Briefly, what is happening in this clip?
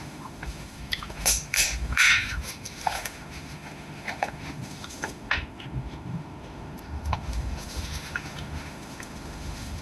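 A person chewing food close to the microphone.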